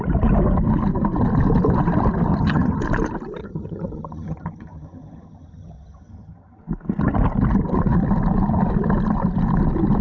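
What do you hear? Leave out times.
Underwater scuba diving.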